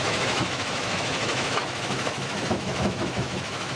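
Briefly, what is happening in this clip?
Rock crushing plant running: a dense, steady clatter of machinery and rock.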